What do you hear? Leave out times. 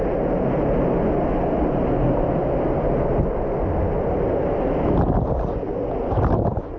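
Water rushing and splashing down a water-slide flume around a camera riding in the current, a steady churning noise with water and wind buffeting the microphone.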